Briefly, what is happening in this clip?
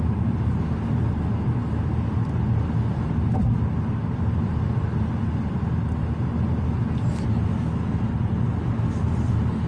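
Steady low road and engine rumble inside a moving car's cabin.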